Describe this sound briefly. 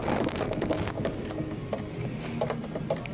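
Ratcheting gear wrench clicking in short runs as it turns a triple-square bit to back out the banjo bolt on the high-pressure fuel pump of a VW 2.0 FSI engine.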